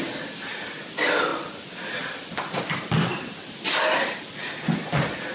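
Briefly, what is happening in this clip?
A man breathing hard while he recovers between squat thrusts.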